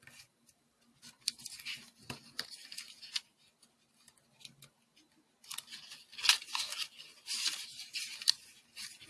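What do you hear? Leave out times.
A sheet of origami paper being folded and creased by hand: crisp rustles, sliding and crinkling as fingers press the folds flat. The sounds come and go, with short pauses between folds. A faint steady hum lies underneath.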